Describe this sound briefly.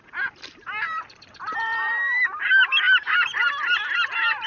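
A flock of birds calling.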